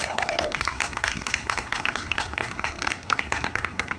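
Light applause from a small group of people: separate handclaps, several a second, irregular and thinning toward the end. A short held voice call, an 'ooh' or cheer, comes near the start.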